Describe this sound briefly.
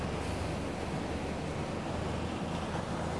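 City bus driving through deep floodwater, heard from inside the bus: a steady engine drone under the continuous rush of water churned up by the wheels.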